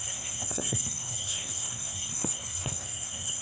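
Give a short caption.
Night insects trilling in a steady, high-pitched chorus.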